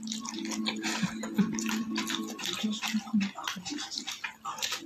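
Close-up wet mouth sounds of a person eating pork trotter with her fingers: many short smacks, sucks and chewing clicks as meat and skin are pulled off the bone. A steady low hum runs underneath.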